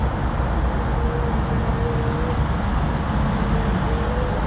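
Steady outdoor background noise: a continuous low rumble and hiss with a faint wavering hum.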